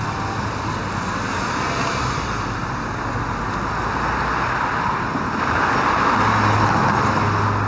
Avenue du Mont-Royal O, Montréal, QC, Canada - Busy Crossroad and whistling man, evening
Mont Royal ave, Zoom MH-6 and Nw-410 Stereo XY